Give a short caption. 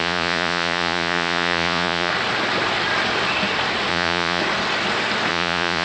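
Spring water cascading over rocks from a cave mouth in a small waterfall into a pool: a steady, even splashing.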